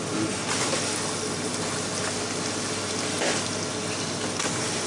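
Steady sizzle of vegetables sweating in a stockpot, broken by a few short knocks as fish heads and bones are dropped in.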